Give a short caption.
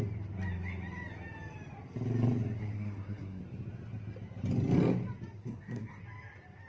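A rooster crowing, over a steady low hum and faint voices.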